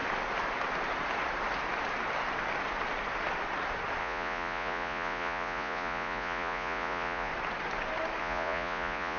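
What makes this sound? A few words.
audience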